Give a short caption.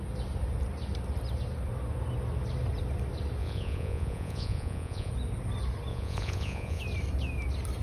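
Outdoor ambience: birds chirping in many short, quick calls over a steady low rumble and a constant high hiss.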